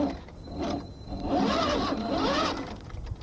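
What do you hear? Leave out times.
RC4WD Trail Finder 2 scale crawler's electric motor and geared drivetrain whining in bursts, its pitch rising and falling as the throttle is worked on a rocky climb.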